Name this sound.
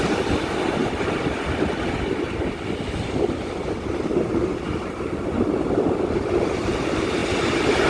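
ocean waves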